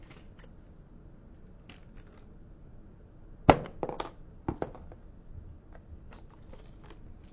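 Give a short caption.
Plastic slime tub being opened.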